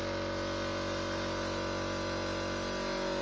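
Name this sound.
spray gun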